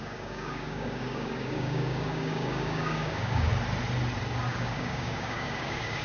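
Road traffic rumble, with a motor vehicle passing that grows loudest about three and a half seconds in.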